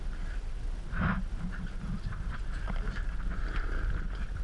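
Steady low rumble of the dive boat's engine running, with scattered knocks and clinks of scuba gear handled on the metal deck and one louder knock about a second in.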